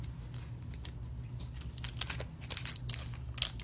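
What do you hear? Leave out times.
Pokémon Sword and Shield booster pack's foil wrapper being crinkled and torn open.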